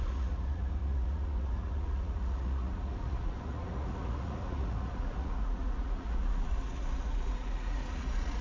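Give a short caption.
Car engine and tyre rumble heard from inside a slowly moving car, a steady low drone with faint voices now and then.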